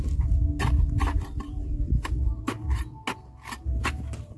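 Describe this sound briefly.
Irregular metallic clinks, knocks and scrapes of a digging tool working hard stone and grit.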